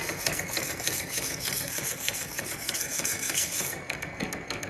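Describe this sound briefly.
Homemade knife-sharpening machine running: an electric gear motor cranks a carriage of coarse DMT diamond plates back and forth on drawer slides, with a fast, steady rhythmic clatter.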